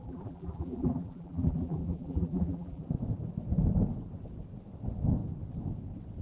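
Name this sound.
thunderstorm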